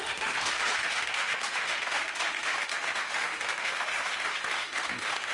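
Studio audience applauding: dense clapping that breaks out suddenly and holds steady.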